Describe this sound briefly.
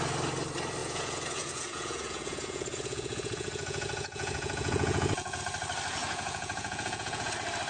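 Engine of a self-propelled reaper binder running steadily under load as it cuts wheat.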